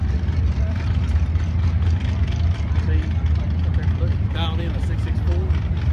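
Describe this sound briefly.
Vehicle engines idling at a drag strip's staging area, a steady low rumble, with people talking over it.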